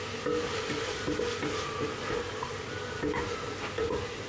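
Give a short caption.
Wooden spatula stirring and scraping onions and tomatoes frying in oil in a metal pressure cooker pot, over a steady sizzle, with scattered knocks of the spatula against the pot.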